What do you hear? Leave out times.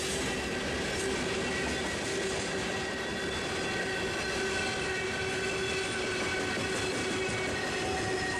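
Norfolk Southern freight train's cars rolling steadily past at a grade crossing, wheels clattering over the rails.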